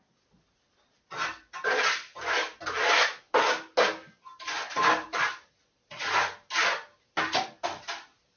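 Quick rough scraping strokes, about two a second, of a hand tool working through gritty wet concrete mix at a drum concrete mixer. They start a little over a second in and stop shortly before the end, with near silence between strokes.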